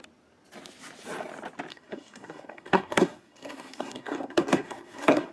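Cardboard toy box being handled and turned over: rubbing and scraping with several sharp knocks, the loudest near the end.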